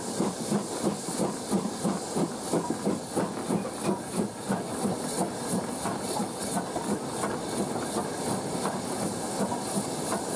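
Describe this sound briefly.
BR Standard 4MT 2-6-4T steam tank engine working steam on the climb, seen from its footplate.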